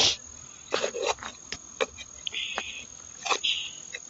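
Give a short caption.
Hands digging in wet soil: scattered small scrapes and clicks.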